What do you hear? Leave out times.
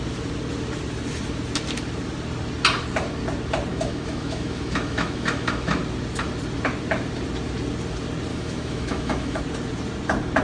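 A utensil clicking and scraping against a frying pan at irregular intervals as ground beef is stirred and broken up, over a steady low hum.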